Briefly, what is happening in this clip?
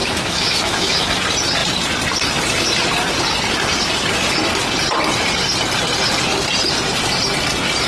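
A steady rushing hiss of background noise.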